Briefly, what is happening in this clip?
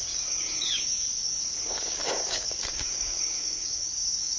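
A steady high insect drone, with a few knocks and rustles from the landing net and the netted carp on the unhooking mat.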